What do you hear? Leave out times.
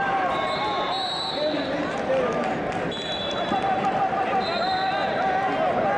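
Crowd noise in a large hall: many overlapping voices of spectators and coaches talking and calling out. Four short, high, steady whistle tones sound at intervals, typical of referees' whistles on the wrestling mats.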